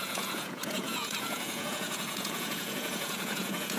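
Battery-powered Yamaha children's ride-on quad running slowly along a concrete sidewalk: a steady, quiet whir of its small electric motor and plastic wheels, with a few faint clicks.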